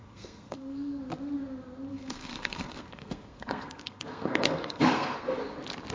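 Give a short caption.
Plastic piping bag crinkling and crackling in the hand as it is squeezed, in a run of irregular sharp rustles.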